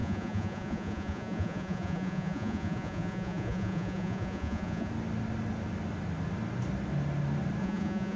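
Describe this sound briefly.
Steady hum inside an SA139 diesel railcar standing at a station: its engine and auxiliary equipment idling.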